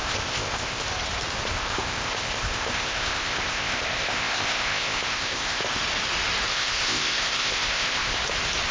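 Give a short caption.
Light rain falling steadily, with scattered single drops ticking through the even hiss.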